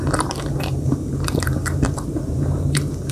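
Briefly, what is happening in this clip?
Close-up mouth sounds of a person chewing and biting soft marshmallows coated in chocolate sauce: many irregular sharp clicks and smacks. A steady low hum runs underneath.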